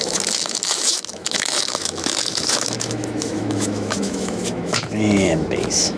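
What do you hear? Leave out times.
Trading cards being handled and shuffled, with foil pack wrappers crinkling, in a run of rustling bursts.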